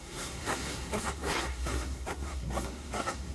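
Broad 1.8 mm calligraphy nib of a fountain pen writing on paper: a quick series of short, faint strokes as the letters of a word are formed.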